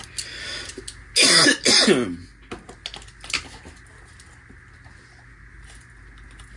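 A man coughs twice in quick succession, about a second in, with a falling voiced tail like throat clearing. A few faint clicks come before and after.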